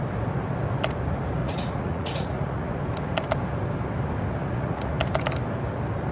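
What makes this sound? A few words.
computer mouse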